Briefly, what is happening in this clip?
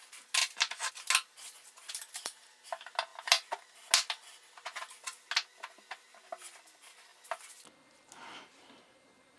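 Cut wooden boards being handled and laid out on a worktable: irregular clusters of sharp knocks and clatters of wood on wood and on the tabletop, with quieter shuffling between.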